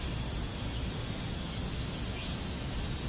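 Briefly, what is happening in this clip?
Steady high-pitched insect drone.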